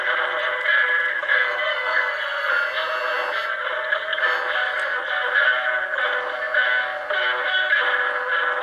Shitty Listener recording session around Szczecin
Szczecin, Poland